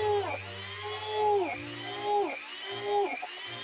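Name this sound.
rotary tool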